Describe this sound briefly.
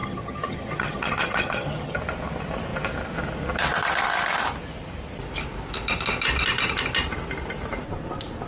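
Glass marbles clicking and rattling as they roll down a marble run and knock against each other and the track, in quick clusters of clatter.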